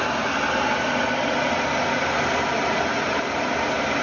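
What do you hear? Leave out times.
Industrial centrifugal blower running steadily: an even, loud hum with one strong low tone over a rush of air.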